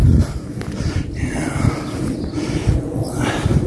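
A short, loud breath or huff near the start, then soft footsteps in long dry grass under a quiet outdoor background.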